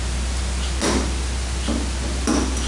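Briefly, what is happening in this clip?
Light metallic clicks and ticks of a single compression ring being worked by hand onto a coated flat-top two-stroke piston, about nine in all at uneven intervals.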